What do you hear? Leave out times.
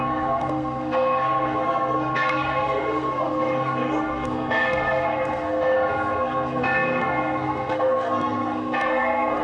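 Several church bells of Florence Cathedral's bell tower ringing together in a continuous peal.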